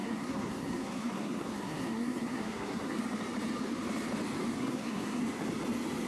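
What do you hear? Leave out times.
JR Freight EF210 electric locomotive and its long train of container wagons passing close at speed.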